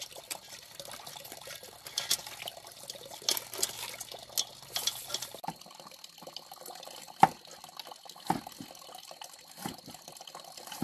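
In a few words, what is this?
water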